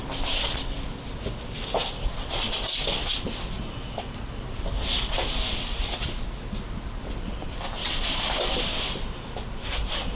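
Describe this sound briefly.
A pet lop-eared rabbit's paws scuffling and pattering on a blanket and wooden floor as he hops about. The scuffling comes in several short bursts, with a few sharp clicks in between.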